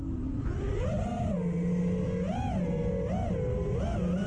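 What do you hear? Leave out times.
FPV quadcopter's four iFlight XING 2207 2450kV brushless motors whining, the pitch rising and falling constantly with throttle, with wind noise, heard from the onboard camera.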